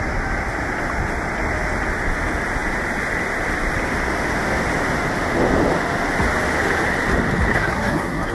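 Steady rush of surf and wind on the microphone, swelling about six seconds in and again near the end.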